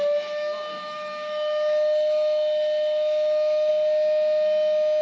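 Canister vacuum cleaner motor rising in pitch as it spins up, settling after about a second and a half into a loud, steady whine. It runs but draws no suction: a safety flap that snapped shut when the vacuum was dropped is blocking the airflow.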